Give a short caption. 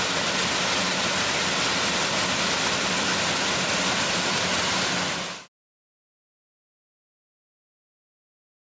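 Steady rush of a shallow creek running over rocks.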